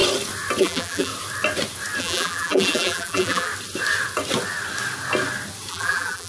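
Wooden spatula stirring and scraping fried onions, green chillies and spice powder around a metal pan, in quick repeated strokes, over the light sizzle of the hot oil. The strokes thin out near the end.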